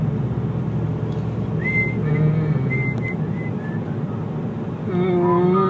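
A person whistling a few short high notes over the steady road noise of a car in motion, then a long held note of the voice near the end.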